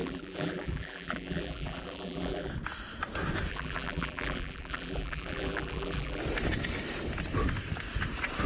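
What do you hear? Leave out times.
Mountain bike descending a dry dirt trail at speed: tyres rolling over dirt and gravel with a steady rushing noise, and the bike rattling and knocking over bumps again and again.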